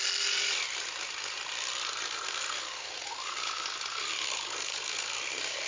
Sound effects > Objects / House appliances
MOTRElec-Samsung Galaxy Smartphone Brushing with Electric Toothbrush Nicholas Judy TDC
An electric toothbrush brushing someone's teeth.
Phone-recording, foley, teeth, toothbrush, electric, brush